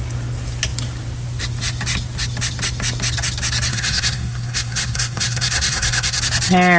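Pencil scratching quick short strokes on textured pastel paper, drawing in grass, at about four strokes a second from about one and a half seconds in. A short vocal sound from the person drawing comes near the end, over a steady low hum.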